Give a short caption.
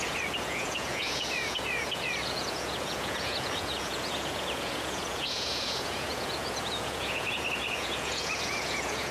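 Several songbirds singing over a steady outdoor hiss: short chirps and rapid trills, one bird after another.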